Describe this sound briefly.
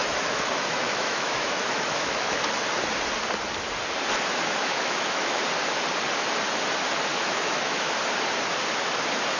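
Steady rush of a mountain river running over rocks in the gorge below, an even hiss.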